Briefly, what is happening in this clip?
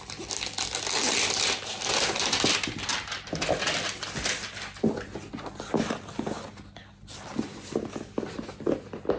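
Packaging crinkling and tearing as a headphone box and its case are unwrapped and handled. Irregular rustles and clicks.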